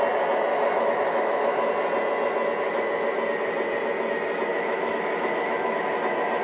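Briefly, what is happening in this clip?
O-gauge model train running on three-rail track: a steady motor whine over rolling wheel noise.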